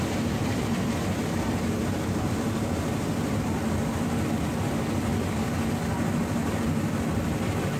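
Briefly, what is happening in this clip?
Shay No. 11, a geared steam locomotive, running under steam with its exhaust and running gear making a loud, steady noise close up.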